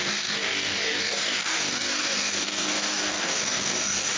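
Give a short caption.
Reciprocating saw (Sawzall) with a metal-cutting blade cutting through a van's sheet-metal roof, with a steady high whine.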